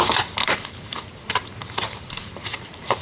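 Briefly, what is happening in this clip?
Metal spoon stirring grated carrot in a creamy dressing in a bowl: faint wet mixing with irregular clicks and taps of the spoon against the bowl.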